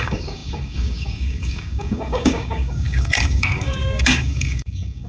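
Eggs cracked one after another against the rim of a tray, several sharp cracks, loudest a little past halfway, with chickens clucking.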